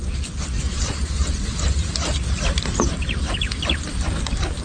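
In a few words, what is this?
outdoor ambience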